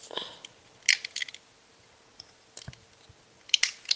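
A few short, sharp clicks of rubber loom bands being stretched and slipped over the plastic pegs of a Rainbow Loom by hand. They are sparse, with the loudest close pair near the end.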